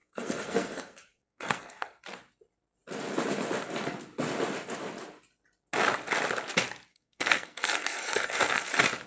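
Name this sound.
plastic wrapper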